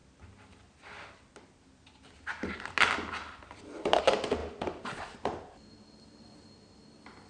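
A snap-on plastic lid being pressed onto a plastic food container, with a run of clicks and crackles lasting about three seconds.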